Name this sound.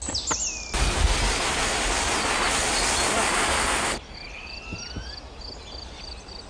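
pressure washer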